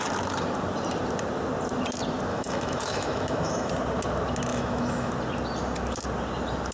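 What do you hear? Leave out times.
Ruger Blackhawk single-action revolver being unloaded and reloaded by hand: scattered small metallic clicks and clinks of brass cases and cartridges.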